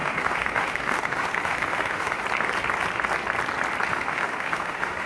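Audience applauding: dense, steady clapping from many people in a hall.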